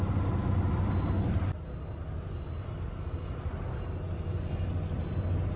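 Tata truck's diesel engine running steadily in the cab while a dashboard warning beeper sounds short, high beeps, evenly repeated about one every two-thirds of a second. This is the low-fuel warning: the tank is nearly empty.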